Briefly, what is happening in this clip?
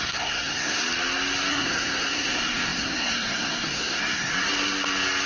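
Jet ski engine running at speed.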